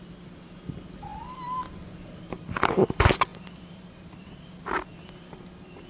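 A cat gives a short rising meow, then loud brushing and bumping noises sound right at the microphone, with a smaller one a couple of seconds later.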